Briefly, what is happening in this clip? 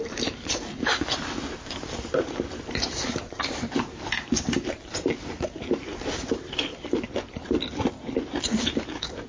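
Close-up eating sounds of deep-fried Korean corn dogs (Myungrang hot dogs): irregular crisp crunches of the fried batter as it is bitten, and chewing.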